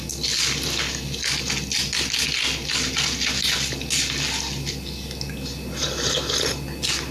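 Eating melted halo-halo with a plastic spoon: the spoon scrapes and stirs in the paper cup, with mouth sounds of eating. A quick run of small scraping and clicking sounds starts about a second in and lasts a couple of seconds, with a few more near the end, over a steady low hum.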